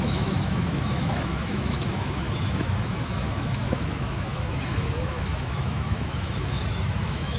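Steady high insect buzzing over a low background rumble, with a few faint short high chirps in the second half.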